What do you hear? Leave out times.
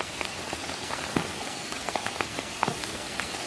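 Heavy monsoon rain falling steadily onto floodwater, an even hiss.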